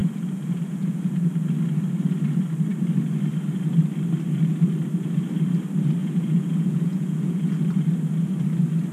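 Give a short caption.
OO gauge model goods train, a model steam locomotive hauling vans and a brake van, running along the yard track: a steady low rumble of wheels on rails and the locomotive's motor.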